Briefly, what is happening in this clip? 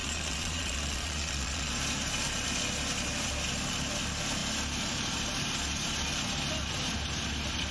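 Motorcycle tricycle's small engine running steadily under way, heard from inside the sidecar, with a continuous low hum mixed with road and wind noise.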